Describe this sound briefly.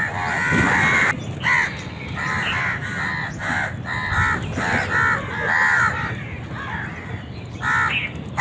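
A flock of house crows cawing over and over, harsh calls overlapping in bunches with short gaps, as they squabble over food.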